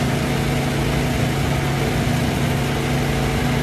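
An engine running steadily, a low even hum that holds one pitch, with a constant hiss over it.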